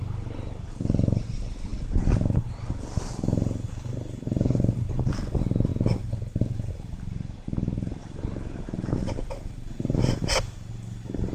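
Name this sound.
cat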